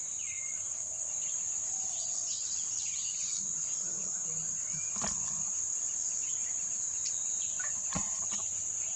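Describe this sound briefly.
Steady high-pitched insect chorus, with a few short sharp knocks scattered through it.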